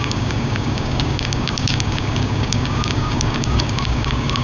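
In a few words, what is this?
hamster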